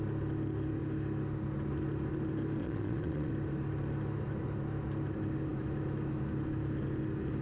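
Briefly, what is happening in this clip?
Off-road vehicle engine running at a steady speed while riding a dusty trail, a constant drone with tyre and wind noise and no change in revs.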